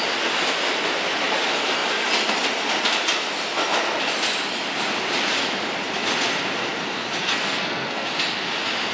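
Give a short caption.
New York City Subway R160A-1 train running past on the rails as it leaves the station.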